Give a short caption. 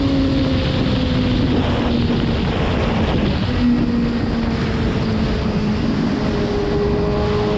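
Suzuki GSX-S750's inline-four engine under way, heard from the rider's seat.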